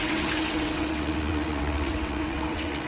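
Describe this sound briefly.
Steady humming drone of an appliance motor or fan.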